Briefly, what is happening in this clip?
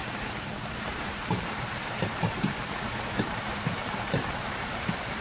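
Diced bell peppers, cabbage and onion sizzling steadily with black beans in a hot stainless-steel pan.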